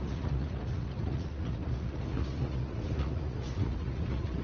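Steam locomotive running along the line, heard from its footplate: a steady running rumble of engine and wheels on the track.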